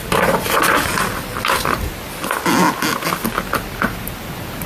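A paper workbook page being turned by hand: soft rustling for about two seconds, with a sharp slap about one and a half seconds in as the page comes down. A few faint clicks follow.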